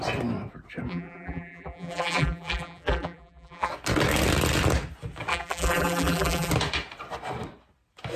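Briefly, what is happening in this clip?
An Inkromancy tarot deck being shuffled by hand.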